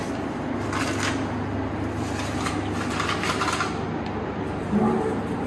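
A sheet of paper rustling and crinkling in short bursts as it is folded and handled, about half a second in and again for a second or so in the middle.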